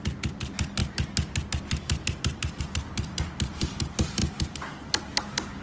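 A stencil brush, nearly dry of chalk paint, pouncing through a stencil onto a tea coaster: rapid, even tapping, about six taps a second, that thins out briefly around four and a half seconds in.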